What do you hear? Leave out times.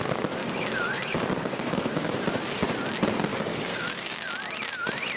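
Fireworks display: continuous crackling and popping from aerial bursts, with sharp bangs.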